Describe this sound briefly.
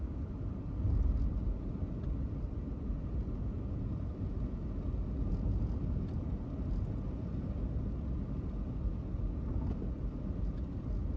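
Road noise inside a moving car's cabin: a steady low rumble of tyres and engine.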